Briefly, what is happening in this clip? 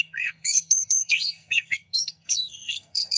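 Oriental magpie-robin singing vigorously: a fast, varied stream of whistled notes and chattering phrases.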